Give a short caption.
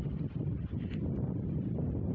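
Wind buffeting the microphone.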